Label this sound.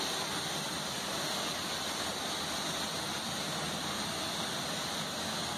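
subway train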